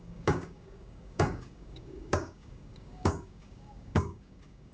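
Fingertip tapping on playing cards laid on a wooden table: six sharp, evenly spaced taps about one a second, each tap one count in a counting card trick.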